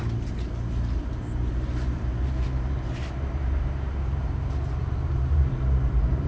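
Steady low rumble.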